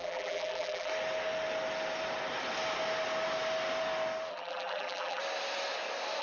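Small narrow-gauge steam locomotive venting a big jet of steam sideways: a loud steady hiss with a steady high tone running through it. About four seconds in it becomes a little quieter and thinner.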